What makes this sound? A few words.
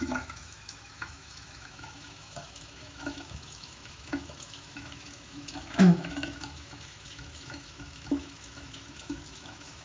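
water tap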